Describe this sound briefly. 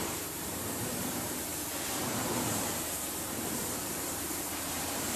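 Carpet extraction wand (a modified ProChem wand on a truck mount) hissing with suction as its head is stroked back and forth over the carpet.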